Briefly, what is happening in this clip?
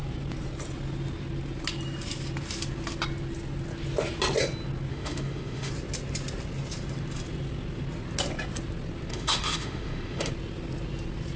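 A wooden spoon stirs and taps in a small steel pan of boiling sweet syrup, with scattered clinks and knocks against the pan.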